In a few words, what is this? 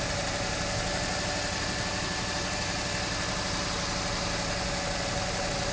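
car engine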